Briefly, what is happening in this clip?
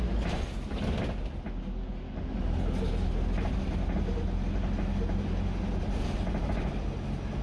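Dennis Dart SLF single-deck bus heard from inside the passenger saloon while under way: a steady diesel engine and drivetrain drone with scattered interior rattles and clicks.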